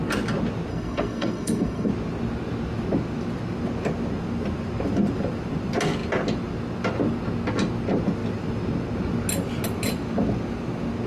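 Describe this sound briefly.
Scattered metallic clicks and clinks of hands and loose parts moving inside the bare steel door shell of a 2001 Dodge Dakota, with a few sharper, ringing clinks in small clusters, over a steady low hum.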